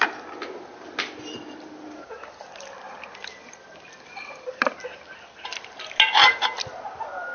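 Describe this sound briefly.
Metal spoons and forks clinking and tapping against a metal cooking pot and plates in a series of separate sharp clinks.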